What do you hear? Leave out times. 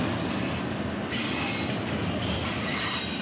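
Double-stack intermodal container cars of a freight train rolling past close by: a steady heavy rumble of steel wheels on rail, with irregular clanks and short high-pitched wheel squeals.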